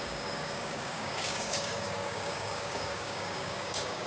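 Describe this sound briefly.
Bosch BGS21X320 bagless cylinder vacuum cleaner running steadily with a constant whine, with occasional sharp clicks.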